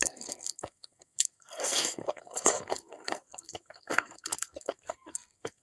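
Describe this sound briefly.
Close-miked mouth sounds of a person eating rice and bharta by hand: steady chewing with wet clicks and smacks, and a few louder bites.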